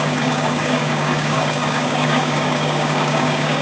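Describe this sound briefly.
Steady low hum with an even, water-like hiss that does not change, with no distinct events.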